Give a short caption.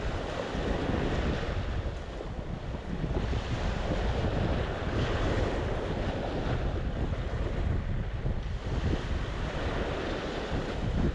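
Sea waves breaking and washing up the shore.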